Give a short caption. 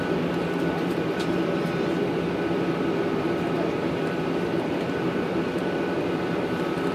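Jet airliner's turbofan engines running at low taxi power, heard inside the cabin next to the wing: a steady roar with a low hum and a thin held whine.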